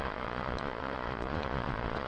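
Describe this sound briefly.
Container freight train rolling past.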